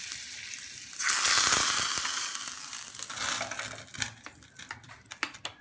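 Hot tempering oil with mustard and cumin seeds sizzling as it meets the coconut chutney, flaring up loudly about a second in, then dying away. Near the end a spoon clinks against the glass bowl as the chutney is stirred.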